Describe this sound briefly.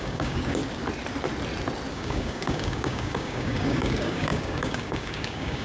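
Pileated woodpecker pecking at a conifer trunk.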